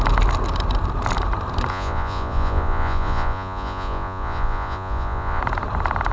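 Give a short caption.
Car driving on an unpaved gravel road, heard from inside the cabin: a low tyre and road rumble with the crackle of loose stones under the tyres and against the underbody.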